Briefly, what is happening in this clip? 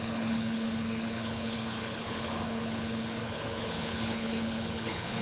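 Bucket truck's engine running with its hydraulic system working the aerial boom as it is swung and lowered: a steady hum with a held whine that drops out for a moment and comes back.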